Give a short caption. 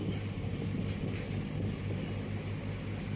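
Kubota mini excavators' diesel engines running steadily under hydraulic load while grading sand.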